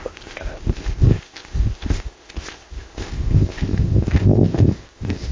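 Wind buffeting the phone's microphone in uneven gusts, strongest shortly before the end, with footsteps crunching on a sandy gravel path.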